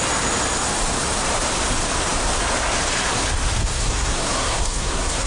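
Steady rushing outdoor noise with wind buffeting the microphone in uneven low gusts from about halfway in.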